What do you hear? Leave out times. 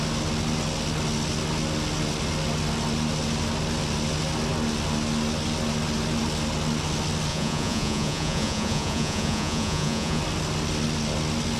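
Diesel engine of heavy farm machinery running steadily at constant speed, a loud continuous sound with no change in pitch.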